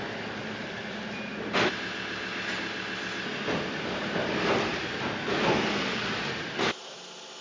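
Pickup towing a double-axle cattle trailer across a concrete floor: the engine running with the trailer rumbling and rattling behind it, a sharp clunk about one and a half seconds in, and swells of noise as it pulls. The sound drops away suddenly about a second before the end.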